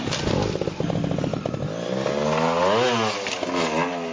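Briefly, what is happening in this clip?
GasGas 300 Racing trial bike's two-stroke single-cylinder engine, blipped and revved in short bursts as the bike climbs and hops over tyres and concrete.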